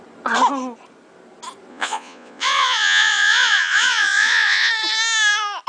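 Infant crying: a brief fussy cry and a couple of short catches of breath, then from about two and a half seconds in a long wail wavering up and down in pitch, broken off by a quick gasp near the end.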